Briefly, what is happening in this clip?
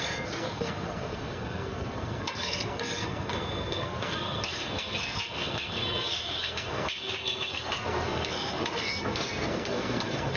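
Busy street ambience: steady traffic noise with scattered voices and frequent clinks and taps of steel plates and utensils.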